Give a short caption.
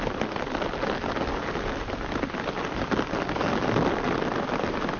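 Heavy rain pouring down, a dense steady hiss of drops.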